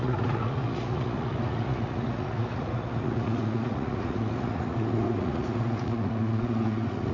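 A boat's engine running steadily with a low, even hum.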